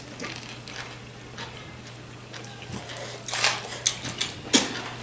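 Eating sounds: two people chewing sub sandwiches and handling their paper wrappers, over a steady low hum. A cluster of sharp clicks and crackles comes between about three and four and a half seconds in.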